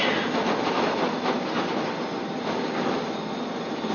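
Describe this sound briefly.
Automatic bagging and vacuuming line running: a steady din of conveyors and drive motors.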